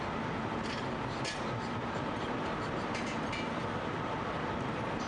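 1902 American LaFrance steam fire engine running as it pumps from a portable tank: a steady, loud mechanical rush with a faint steady tone through it and a few light clicks.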